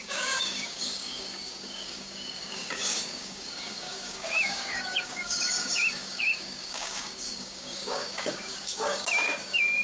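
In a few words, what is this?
clattering dishes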